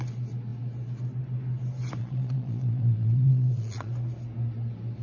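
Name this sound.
card wrapper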